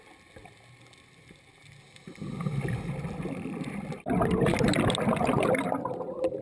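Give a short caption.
Scuba diver's exhaled bubbles from an open-circuit regulator, heard underwater.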